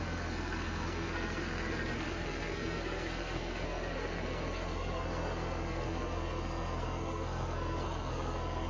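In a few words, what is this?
tractor engine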